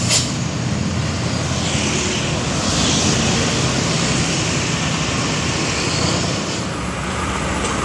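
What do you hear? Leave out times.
Road traffic going past.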